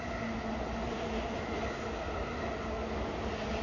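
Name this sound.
electric train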